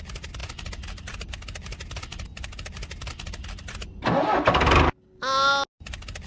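Miniature tractor running with a rapid, even ticking putter. About four seconds in, a loud rushing burst breaks in, followed by a short pitched tone, and then the ticking putter resumes.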